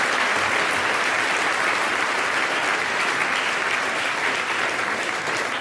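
Studio audience applauding steadily, a dense patter of many hands clapping that eases slightly near the end.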